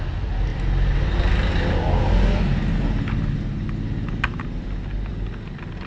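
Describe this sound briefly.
Computer keyboard typing.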